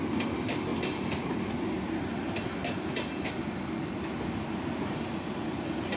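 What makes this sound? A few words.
passenger train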